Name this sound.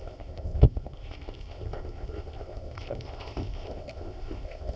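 kayak paddling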